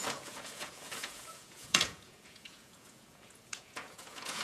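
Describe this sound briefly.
Five-week-old Dogo Argentino puppies scrambling about a plywood whelping box: paper bedding rustling and claws scratching and knocking on the wood in irregular spells, with a few sharp knocks.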